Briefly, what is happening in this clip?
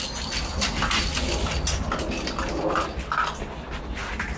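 Seven-week-old chocolate Labrador puppies eating kibble together from one pan: irregular chewing, clicking and clinking.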